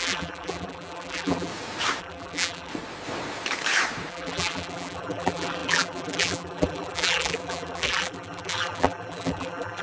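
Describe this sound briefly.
Cardboard cartons being handled, taped and slid along a roller conveyor on a packing line.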